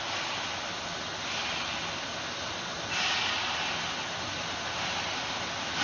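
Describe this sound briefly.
CNC PVC profile bending machine running as it feeds a uPVC window profile through its rollers and bends it.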